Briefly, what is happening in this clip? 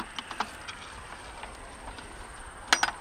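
A coin-operated gumball-style machine filled with grain being worked by hand, its crank and mechanism giving a series of clicks, knocks and rattles.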